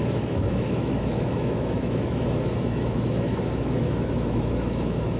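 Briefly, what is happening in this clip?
New Holland 8070 combine harvester's diesel engine and machinery running with a steady drone as the machine moves on its tracks.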